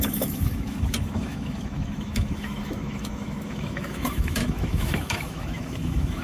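Spinning reel being cranked under load as a hooked fish is reeled in, a steady mechanical whirr with a few separate sharp clicks.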